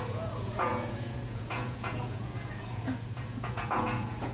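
Metal spatulas scraping and tapping on a teppanyaki flat-top griddle in a handful of sharp strokes, some with a short metallic ring, over a steady sizzle and a low hum.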